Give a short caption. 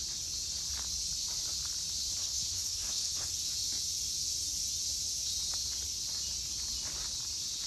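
A steady, shrill insect drone, with irregular footsteps going on through it.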